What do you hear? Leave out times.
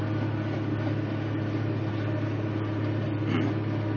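Claas tractor's engine running steadily under load, heard from inside the cab while it pulls a disc mower-conditioner cutting grass.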